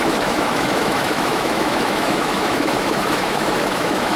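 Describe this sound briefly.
Creek water trickling and splashing over rocks in a small cascade.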